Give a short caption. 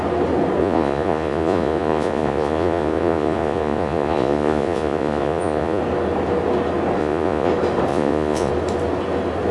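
Dm7 'Lättähattu' diesel railcar running steadily along the track, heard from the cab, with its diesel engine's even drone and occasional knocks from the rails.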